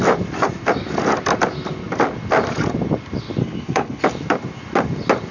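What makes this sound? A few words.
hand tapping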